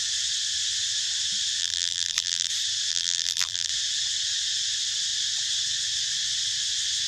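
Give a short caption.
Steady, high-pitched drone of a forest insect chorus, unbroken throughout.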